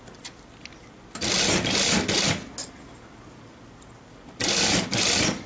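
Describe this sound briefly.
Industrial sewing machine stitching a lace-trimmed bias strip onto a blouse edge in short runs.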